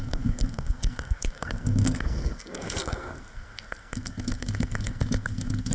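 Wet mouth sounds made close to the microphone: rapid tongue and lip clicks and smacks, with a brief lull about two and a half seconds in.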